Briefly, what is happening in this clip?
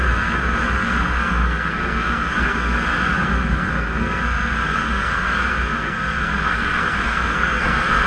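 Snowmobile running steadily while under way on a trail, a continuous engine drone that swells a little in level now and then.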